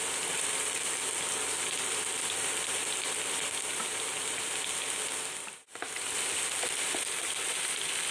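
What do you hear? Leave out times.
Sliced onions and spices sizzling as they fry in hot oil in a pan: a steady frying sizzle broken by several short gaps.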